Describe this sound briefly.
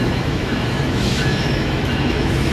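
GO Transit bilevel commuter train pulling out along the platform.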